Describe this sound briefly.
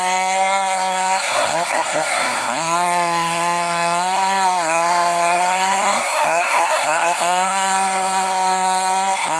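Two-stroke chainsaw engine running at high revs.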